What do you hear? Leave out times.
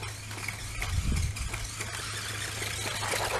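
Radio Shack Lightning R/C car's electric motor whining as it is driven, the pitch rising and falling again and again as it speeds up and slows down, over a steady low hum.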